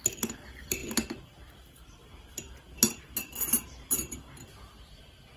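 Metal teaspoon stirring tea in a ceramic mug, clinking against the mug's inside wall in a string of irregular, ringing clinks that stop about four seconds in.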